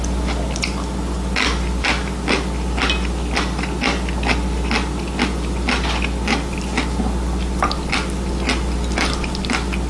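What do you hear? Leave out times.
Close-miked mouth sounds of crunching and chewing slices of yellow pickled radish with curry rice.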